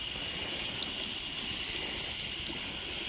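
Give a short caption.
Night-time lakeshore ambience: a steady wash of wind and water with a continuous high insect trill. A few faint crackles from a wood fire burning in a fire pit are heard.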